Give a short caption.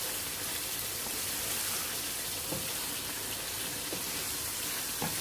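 Aubergine pieces sizzling as they fry in curry gravy in a non-stick wok, stirred with a wooden spatula, with a few knocks of the spatula against the pan.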